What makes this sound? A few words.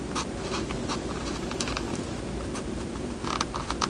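craft knife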